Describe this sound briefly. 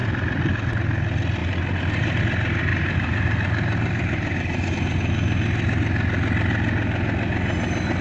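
GE U20C diesel-electric locomotives approaching with a steady low engine drone that grows gradually louder as the train nears.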